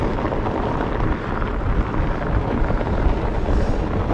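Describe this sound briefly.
Steady wind buffeting and rumble on the camera microphone while riding a fat bike, with tyre and drivetrain noise and scattered clicks and rattles from the bike.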